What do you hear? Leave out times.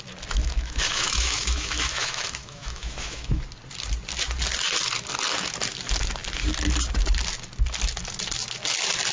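Foil trading-card pack wrappers crinkling and tearing as packs are ripped open and handled, a busy, ragged rustle that runs on without pause. Occasional low thumps come through under the rustle.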